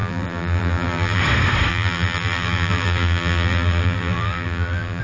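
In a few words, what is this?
wind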